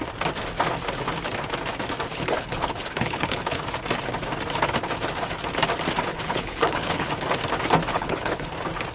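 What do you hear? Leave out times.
Mild rain falling on a 2001 Pontiac Grand Prix, heard from inside the car: a steady wash of many small, sharp drop impacts on the car's body.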